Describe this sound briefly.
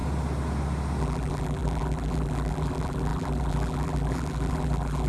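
Light aircraft's piston engine and propeller droning steadily at cruise, heard from inside the cabin: a loud, unchanging low hum with a few steady tones.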